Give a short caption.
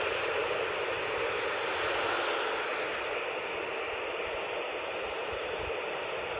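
Yaesu FT-817ND transceiver's speaker hissing with open FM receiver noise.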